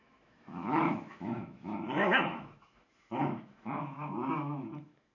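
Dogs play-growling: after about a second of quiet, a run of growls with wavering pitch starts about half a second in, in two bouts split by a short pause about three seconds in.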